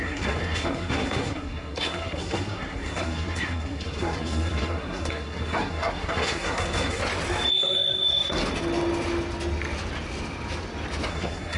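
Container flat wagons of an intermodal freight train rolling past, the wheels clattering over the track in repeated sharp knocks over a low rumble. A brief high wheel squeal comes a little past the middle, followed by a short lower squeal.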